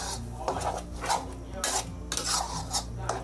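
Metal spatula scraping and stirring thick green curry paste around an aluminium wok while it fries, in repeated strokes about twice a second.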